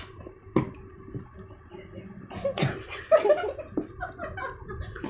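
Children eating at a table: sharp clicks and knocks, with a second-long burst of a child's voice about two and a half seconds in.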